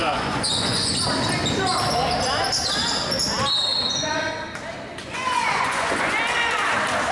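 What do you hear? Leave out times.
Youth basketball game in a gymnasium: a basketball bouncing on the hardwood court, with the shouts and chatter of players and spectators echoing around the hall.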